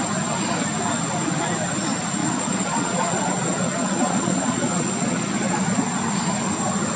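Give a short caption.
Steady outdoor background noise: a dense, even hiss under a constant high-pitched whine, with no distinct event.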